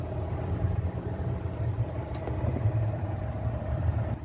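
Car engine idling steadily with the hood open and the air conditioning switched on at full.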